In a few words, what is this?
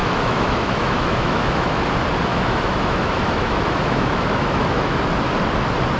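rushing noise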